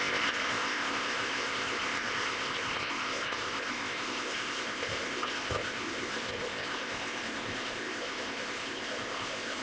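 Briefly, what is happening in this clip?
Candy Grand'O Vita washing machine taking in water: a steady rush of water over a low hum.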